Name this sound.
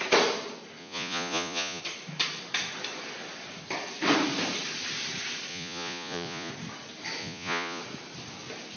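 knife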